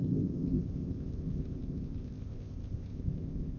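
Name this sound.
thunderstorm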